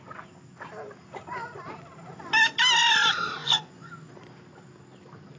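Serama rooster making a few soft clucks, then crowing once about two and a half seconds in: a short, high crow of just over a second, a territorial call.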